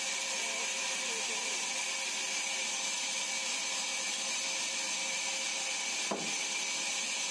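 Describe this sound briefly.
Large sawmill band saw running steadily and cutting through a thick timber slab: a loud, even whir with a high steady whine.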